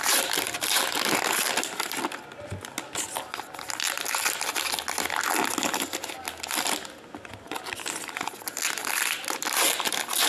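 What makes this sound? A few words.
card pack wrapper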